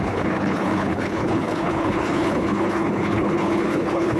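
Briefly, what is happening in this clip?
Mercedes-Benz 190SL roadster on the move.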